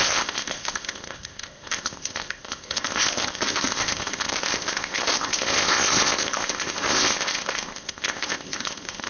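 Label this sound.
plastic bag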